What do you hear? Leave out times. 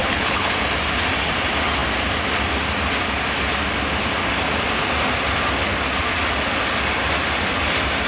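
Long freight train of open-top wagons rolling past steadily, with the wheels running on the rails.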